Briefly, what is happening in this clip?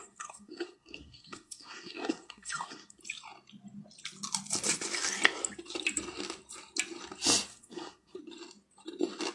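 Biting and crunching through chunks of ice close to the mouth, with chewing in between.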